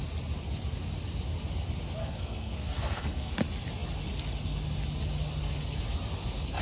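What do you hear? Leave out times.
Rotted water oak punk wood being broken apart and handled.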